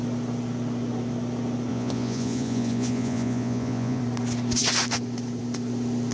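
A steady low mechanical hum, with a short burst of rustling about four and a half seconds in.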